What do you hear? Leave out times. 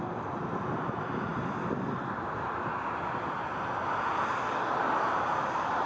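Narrow-body jet airliner's engines passing close by, with several tones sliding down in pitch.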